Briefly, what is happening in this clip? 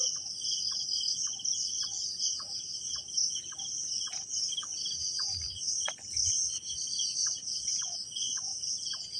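Crickets and other night insects chirping steadily in two high-pitched bands.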